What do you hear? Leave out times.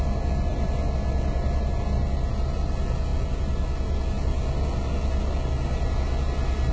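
Helicopter engine and rotor noise heard from inside the cabin: a steady drone with a strong low rumble and a faint constant whine.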